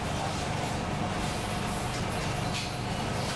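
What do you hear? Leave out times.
Rotary rack oven running.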